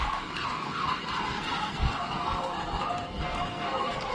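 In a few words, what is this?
fishing reel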